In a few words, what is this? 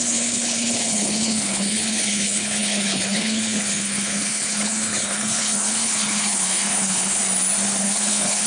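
tractor engine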